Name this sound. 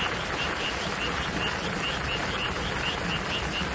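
insect chorus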